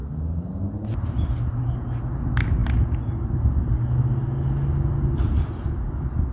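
A motor vehicle's engine running nearby, rising in pitch over the first second or so as it speeds up, then holding a steady tone until it eases about five and a half seconds in. A few sharp clicks sound over it.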